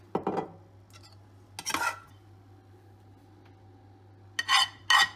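Metal spoon scraping and clinking against a steel pan while mixing olive oil into leftover masala: a stroke about half a second in, another at two seconds, then three quick ringing clinks near the end.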